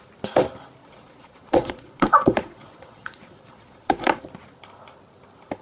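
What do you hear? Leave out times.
Wet, jiggly slime squelching and popping as a mesh container is pressed into it and pulled away.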